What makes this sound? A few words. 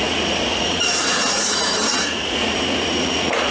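table saw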